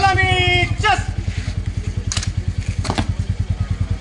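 A motorcycle engine idling with an even, rapid low thumping. Near the start, a voice calls out in long, held notes, and there are two brief clicks in the middle.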